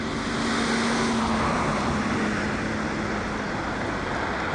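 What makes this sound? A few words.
road traffic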